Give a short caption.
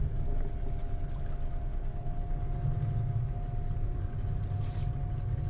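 Small boat's engine running steadily: a low rumble with a constant hum over it, and a few faint clicks scattered through.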